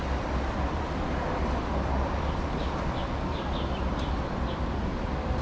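Steady city street background: a low rumble of traffic with a few short, high chirps about halfway through.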